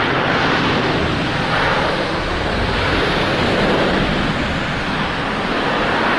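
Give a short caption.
Airbus A321-200 airliner's jet engines running as it rolls down the runway.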